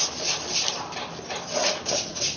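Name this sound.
broom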